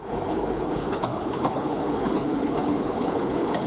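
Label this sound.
diesel train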